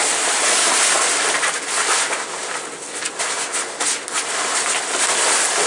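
Rustling of a Marmot Aegis rain jacket's nylon shell as it is swung on and its sleeves pulled on over a down puffy jacket, in quick irregular swishes and crinkles.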